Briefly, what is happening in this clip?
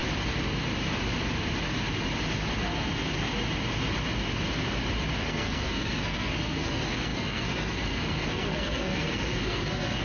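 Steady background drone of a large indoor shopping hall, typical of its ventilation and air conditioning, with a faint high steady whine and faint distant voices.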